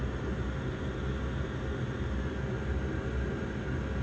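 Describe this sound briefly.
Bombardier Dash 8 Q400's Pratt & Whitney PW150A turboprops and propellers running steadily at taxi power, heard from inside the passenger cabin as a low, even drone with a faint steady tone over it.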